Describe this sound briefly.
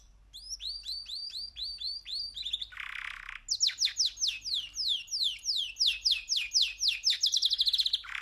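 Three-month-old male canary singing.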